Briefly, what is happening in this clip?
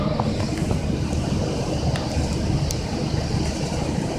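Inside a moving city transit bus: the diesel engine and road noise run steadily with an even low pulse.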